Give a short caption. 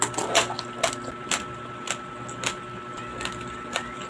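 Raw, uncooked medium-grain white rice being chewed.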